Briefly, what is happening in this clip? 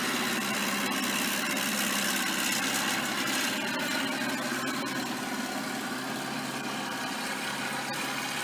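Caterpillar 922 wheel loader's diesel engine running as the machine pulls away across packed snow.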